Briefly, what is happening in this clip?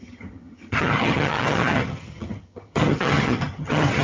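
Household objects being shifted on a low shelf under a counter.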